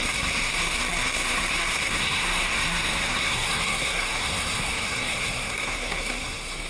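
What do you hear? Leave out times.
Go-kart engine running hard under full throttle, heard from the driver's seat.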